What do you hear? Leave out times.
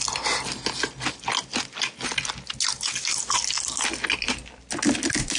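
Close-miked eating: crunchy bites and chewing in uneven runs of crackling.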